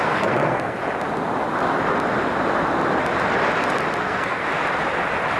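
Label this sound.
skiing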